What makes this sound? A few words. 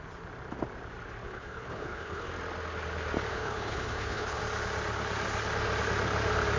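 car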